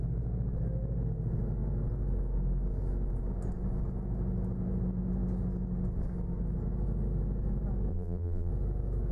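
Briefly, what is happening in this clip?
Interior sound of a New Routemaster hybrid double-decker bus on the move, heard from the upper deck: a steady drivetrain drone with a constant humming tone.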